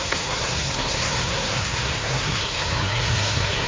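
Battered chicken pakora deep-frying in hot oil in an aluminium pot, a steady sizzling hiss with fine crackles.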